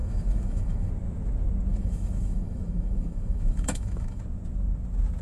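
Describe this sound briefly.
Steady low rumble of engine and road noise inside a moving vehicle's cabin.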